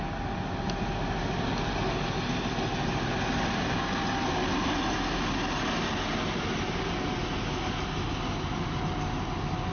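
M62 diesel locomotive with a two-stroke V12 diesel engine, running light with no train and passing close by. The engine runs loudly and steadily.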